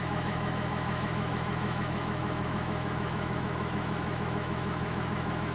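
Kubota DC-70G combine harvester running steadily, its diesel engine and machinery making a constant drone, while threshed rice grain pours from its bagging chute into a sack with a steady hiss.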